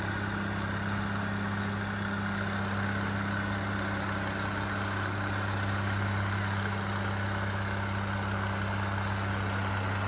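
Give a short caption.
Heavy diesel engine of a pulling vehicle running loud and steady at a held speed.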